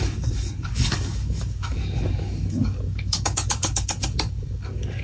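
Domestic cat purring in a low, steady rumble while she paws through a pile of fabric scraps. About halfway through comes a quick run of about ten light clicks and rustles from the scraps being pawed and pulled.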